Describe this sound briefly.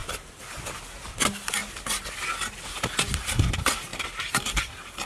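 Small metal digging tool chopping and scraping into hard, dry cracked mud, with irregular sharp knocks and scrapes as clods break and tumble.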